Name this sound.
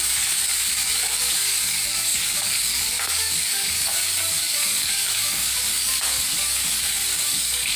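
frying prawns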